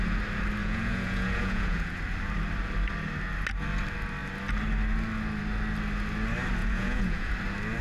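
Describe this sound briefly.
2014 Arctic Cat M8000 Sno-Pro snowmobile's two-stroke twin engine running under way, its revs rising and falling again and again as the throttle is worked.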